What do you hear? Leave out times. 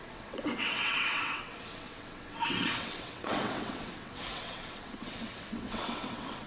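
A man breathing hard and forcefully through the effort of heavy dumbbell curls.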